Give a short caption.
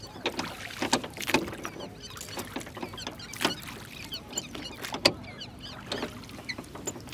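Rowing boat pulled with wooden oars.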